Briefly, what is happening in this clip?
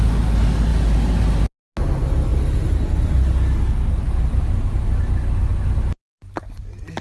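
Steady, loud drone of a light propeller plane's engine heard from inside the cabin. It comes as several back-to-back clips, each cut off abruptly with a brief silence between them.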